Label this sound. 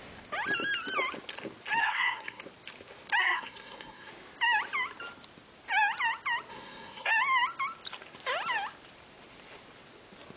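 puppy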